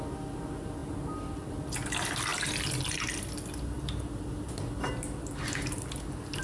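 Liquid splashing in a kitchen, loudest for about a second around two seconds in, with a few light clicks.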